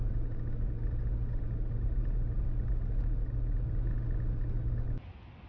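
Jeep driving along a gravel back road, heard from the hood: a loud, steady low rumble of road and engine noise. It cuts off suddenly about five seconds in.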